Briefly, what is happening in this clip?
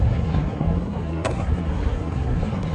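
A boat engine running steadily, a low even hum, with wind noise on the microphone.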